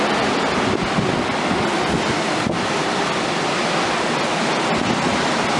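Rough surf stirred up by a hurricane passing offshore, breaking in a steady rushing wash, with wind gusting on the microphone in low buffeting thumps.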